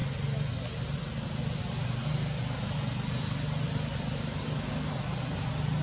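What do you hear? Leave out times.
Steady low background rumble.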